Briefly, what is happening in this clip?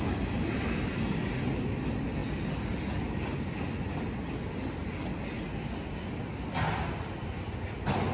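Freight train cars rolling past with a steady rumble, wheels clacking over rail joints.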